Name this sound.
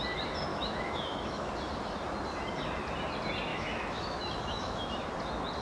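bird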